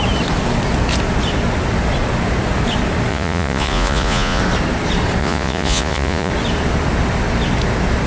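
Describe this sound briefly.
A dog's metal chain collar clinking in a few short, sharp clicks as the dog moves its head while sniffing.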